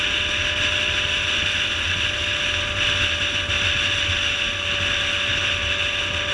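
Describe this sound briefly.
Motorcycle cruising at highway speed: a steady engine note under heavy wind rush on the microphone.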